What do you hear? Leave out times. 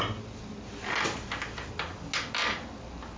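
Irregular knocks, clinks and scrapes from handling a DeWalt benchtop table saw: its steel tube frame shifts on a plywood base, and small wooden blocks are set against the tube.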